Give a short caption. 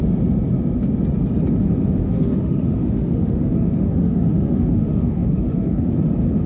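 Steady rumble of an Airbus A320-family jet's engines at low taxi thrust, heard from inside the passenger cabin.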